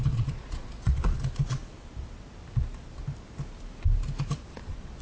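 Typing on a computer keyboard in quick bursts of keystrokes, with one louder thump about four seconds in.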